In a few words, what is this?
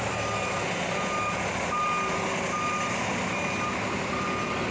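reversing alarm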